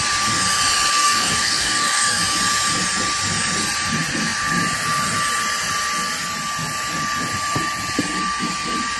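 Dyson cordless handheld vacuum running steadily with a crevice tool on car boot carpet: a constant high whine over a loud rushing hiss, with a few sharp knocks near the end.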